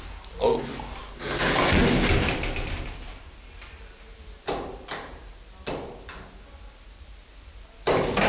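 DEVE hydraulic elevator doors sliding and banging, the loudest about two seconds in, then a few sharp knocks and clicks and another bang near the end.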